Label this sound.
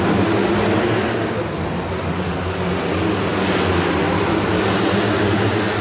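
kart engine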